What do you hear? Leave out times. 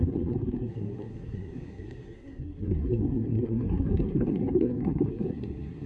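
Scuba regulator exhaust bubbles heard underwater.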